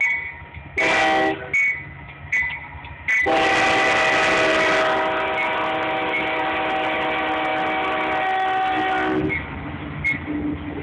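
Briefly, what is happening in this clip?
Union Pacific AC44CW locomotive's air horn sounding a chord for the grade crossing: a long blast, a short one.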